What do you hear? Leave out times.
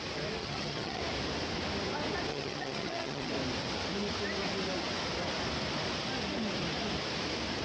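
Steady rush of the 27-metre Kamieńczyk Waterfall, a mountain waterfall falling in three cascades into a rocky pool. Faint voices are heard under it.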